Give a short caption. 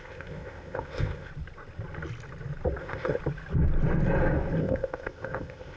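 Kayak paddle strokes dipping and splashing, with water sloshing around a sea kayak's hull as it comes into shallow water.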